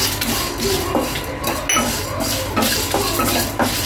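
Wooden spatula stirring and scraping whole coriander seeds and dried red chillies around a nonstick kadai as they dry-roast without oil, in irregular scrapes and clicks. There is one sharp knock against the pan about two seconds in.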